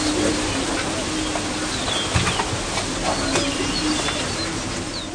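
Greater prairie chickens booming: males give low, hollow, cooing moans from their inflated orange neck sacs, in courtship display on the lek. Faint high chirps sound over them, and the sound fades out just before the end.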